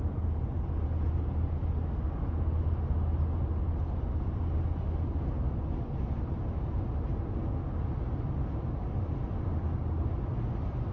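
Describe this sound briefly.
Car in motion: steady low rumble of engine and road noise heard from inside the moving car.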